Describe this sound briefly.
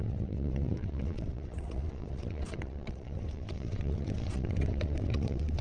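Wind rushing over the microphone and the rumble of a snow tube sliding fast over packed snow, with scattered sharp ticks.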